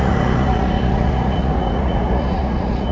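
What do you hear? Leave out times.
Motorcycle under way: the engine running steadily beneath heavy wind and road noise.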